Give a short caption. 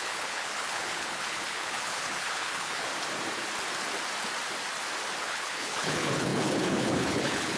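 Heavy tropical rain falling steadily and loudly, with two low rolls of thunder.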